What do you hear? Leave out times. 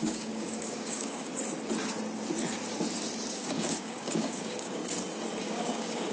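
Plastic basket-weaving wire crinkling and clicking as it is pulled by hand through knots and tightened, in a scatter of small irregular clicks.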